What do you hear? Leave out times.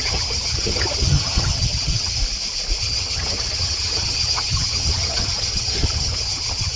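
Seashore ambience: a steady high-pitched drone over irregular low rumbling of wind and handling on the microphone, with water lapping against the rocks and a few small knocks.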